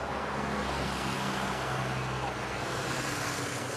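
Road traffic passing close by, a steady rush of noise with a vehicle engine's low hum through most of it.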